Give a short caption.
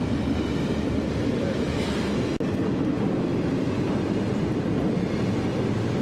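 Double-stack container train of well cars rolling past at close range: a steady rumble of wheels on rail with clickety-clack over the joints.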